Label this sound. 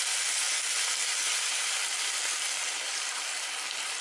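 frying pan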